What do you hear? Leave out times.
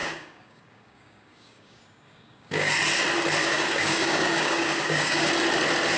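Ralson sewing machine stitching a seam through a blouse piece and its lining.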